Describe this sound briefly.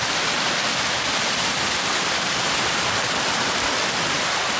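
Rushing water of a fast-flowing stream.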